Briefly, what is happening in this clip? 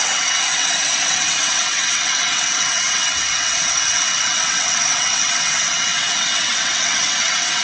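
Small electric air pump running steadily, blowing air through its nozzle onto glowing barbecue charcoal to fan the coals into flame: a steady motor whine over rushing air.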